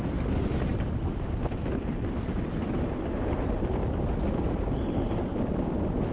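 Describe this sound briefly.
Rushing wind buffeting the microphone and the rumble of a soapbox racer's wheels rolling fast downhill on asphalt. There is no engine, and the noise stays steady throughout.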